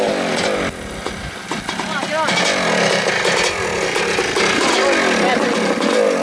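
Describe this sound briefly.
Yamaha YZ250 two-stroke dirt bike engine running, its pitch rising and falling as it is revved, with some sharp knocks over it.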